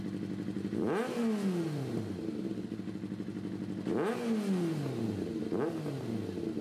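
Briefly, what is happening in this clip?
Kawasaki ZX-6R inline-four running through a loud Quill race exhaust, idling steadily just after a cold start.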